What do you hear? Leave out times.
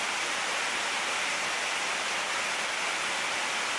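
A steady, even hiss with no change in level and nothing standing out over it.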